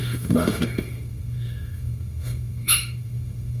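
A dog giving a faint whimper and then a short, high squeak about three seconds in, over a low steady room hum.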